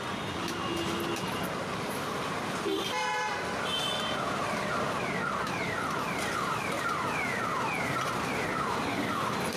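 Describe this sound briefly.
Busy street ambience: background voices and passing traffic, with short car horn toots now and then.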